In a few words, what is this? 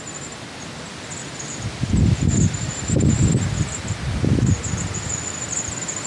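insects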